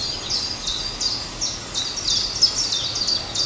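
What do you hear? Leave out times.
Small songbirds singing.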